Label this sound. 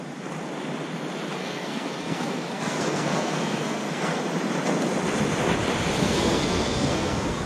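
ocean surf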